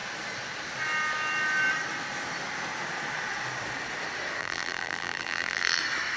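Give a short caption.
Bachmann 00 gauge Deltic model's DCC sound decoder playing a running diesel engine through its small on-board speaker, steady and slowly getting louder.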